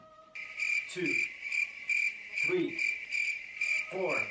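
Cricket chirping, a high pulsing trill that starts abruptly about half a second in, over a person's short strained grunts about every second and a half as they do push-ups.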